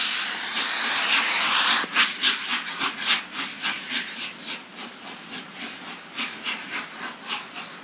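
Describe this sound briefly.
LNER Peppercorn A1 three-cylinder Pacific 60163 Tornado working hard under load, a loud continuous rush of steam and exhaust.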